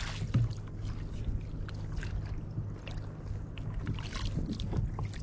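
Water splashing and lapping against a kayak hull, with a splash shortly after the start, scattered small clicks and a steady low hum underneath.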